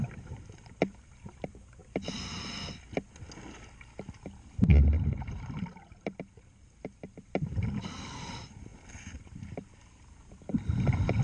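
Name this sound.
scuba regulator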